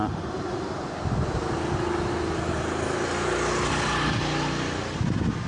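A passing vehicle's engine: a steady hum that swells to its loudest about three and a half seconds in, then fades away.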